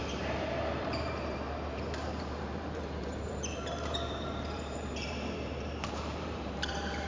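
A badminton rally: rackets strike the shuttlecock with sharp clicks every second or two, and shoes squeak in short high chirps on the court mat. A steady low hum runs underneath.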